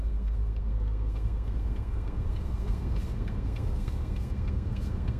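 Steady low engine and road rumble inside a moving semi-truck's cab, with a faint regular ticking about three to four times a second.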